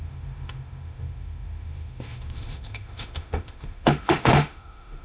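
Metal hand tools being handled on a workbench: a few light clicks, then three sharp metal knocks in quick succession a little past three and a half seconds in, as locking pliers, a ratchet and a socket are worked on a small motor's sprocket nut and set down. A steady low hum runs underneath.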